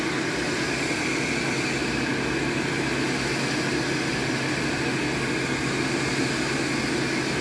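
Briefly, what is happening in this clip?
A fan or blower running steadily: a constant low hum with fainter, higher steady tones.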